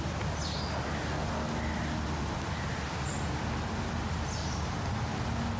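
Outdoor ambience of a steady low rumble, with a few short, high, falling bird chirps: one about half a second in, a fainter one in the middle, and another near the end.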